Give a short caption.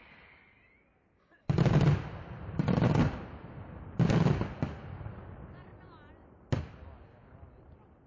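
Daytime aerial fireworks shells bursting overhead. First come a few sharp single bangs.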